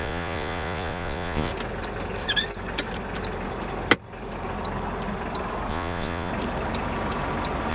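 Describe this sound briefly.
1989 Mitsubishi Pajero turbo-diesel engine idling steadily.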